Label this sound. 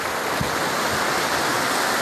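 ocean waves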